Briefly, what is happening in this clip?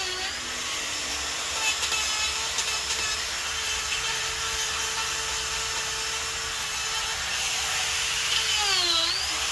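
Die grinder with a carving burr cutting into a wood log: a steady motor whine with the scratchy rasp of wood being ground away.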